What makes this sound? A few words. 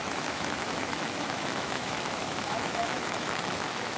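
rain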